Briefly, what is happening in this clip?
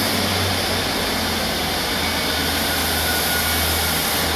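Class 150 Sprinter diesel multiple unit pulling away from the platform.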